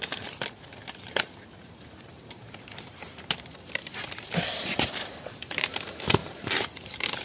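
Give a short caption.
Plastic toys pushed and handled on concrete.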